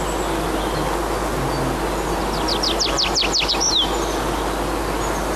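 A small songbird sings one short phrase about two and a half seconds in: a quick run of about ten downslurred whistled notes, growing louder, ending in a slurred final note. Under it runs a faint, steady outdoor hiss.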